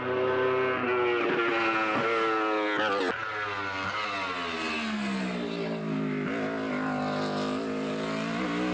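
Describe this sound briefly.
Wolf Thunder GB08 sport prototype's racing engine at high revs, its pitch sweeping down and back up several times as it slows for bends and accelerates out of them.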